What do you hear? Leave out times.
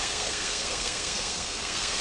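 Ground beef, butter and flour sizzling steadily in a skillet while being stirred with a wooden spoon: the flour is cooking into the fat to make the base of a gravy.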